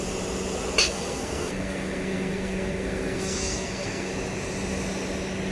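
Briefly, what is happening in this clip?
Electric multiple-unit trains at a station platform: a steady electrical hum over a low rumble.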